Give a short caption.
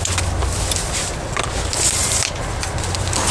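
Sharp clicks and knocks of camera gear being handled, from a Mamiya RB67 medium-format camera and a tripod being set up.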